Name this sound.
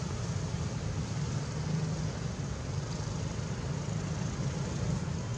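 animal call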